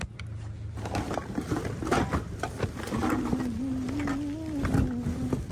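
Plastic trash bags and newspapers crinkling and rustling as they are rummaged through in a wheeled garbage cart, with many irregular crackles. About two and a half seconds in, a low wavering tone runs under it for a couple of seconds.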